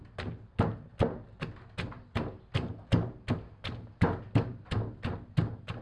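Wooden pestle pounding snake beans, lime pieces, garlic and chilies in a wooden mortar, a steady run of thuds about three a second, bruising them for green papaya salad.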